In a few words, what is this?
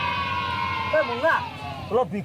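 voice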